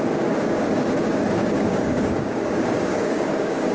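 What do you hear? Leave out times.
Newag Impuls electric multiple unit rolling slowly into a station.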